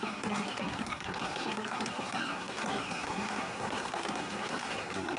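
A flock of gulls calling over one another as they circle, many short cries overlapping throughout, with scattered sharp clicks.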